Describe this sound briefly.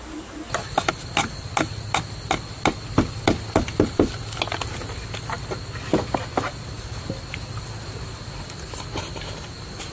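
Bamboo pegs hammered into green bamboo sections.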